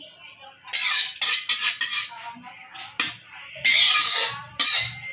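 Metal spatula scraping stir-fried water spinach out of a wok onto a plate: a run of short scrapes against the pan, starting about half a second in.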